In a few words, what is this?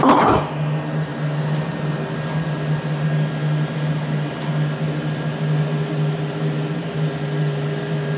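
3D printer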